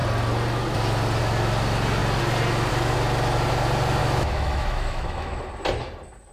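John Deere Z-Trak zero-turn mower's engine running, its pitch stepping up slightly about half a second in, then winding down and shutting off about four and a half seconds in. A single clunk comes about a second later.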